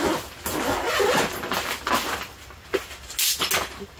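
Fabric rustling and handling of a military backpack as things are dug out of it, with a short, sharp rasp about three and a half seconds in, the loudest moment.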